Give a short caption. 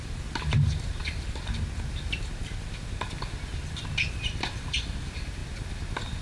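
Tennis rally on a hard court.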